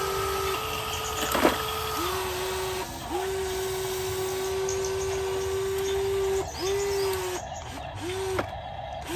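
Toy RC excavator's small electric motors whining as its arm and bucket move, starting and stopping over and over. Each start dips briefly in pitch. One long run comes in the middle and several short ones near the end. A sharp click comes about one and a half seconds in.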